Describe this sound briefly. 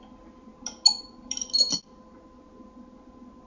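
Light metallic clicks and clinks from a metal clamp holder with ball joints being handled and adjusted. They come in short clusters.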